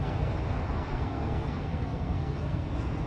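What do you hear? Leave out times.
Airbus A320's jet engines running steadily at low taxi power as the airliner rolls slowly along the taxiway.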